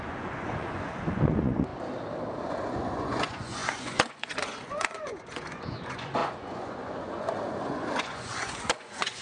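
Skateboard wheels rolling on concrete, then the sharp clacks and smacks of the board popping and landing, in a cluster about three to four seconds in and again near the end.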